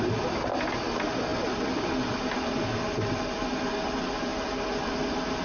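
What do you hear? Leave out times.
Milling machine spindle motor running steadily, turning a wobble-pin edge finder while the part is brought up to it in X.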